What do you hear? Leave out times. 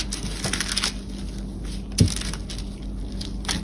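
Wax paper crinkling and rustling under salt dough being kneaded by hand on it.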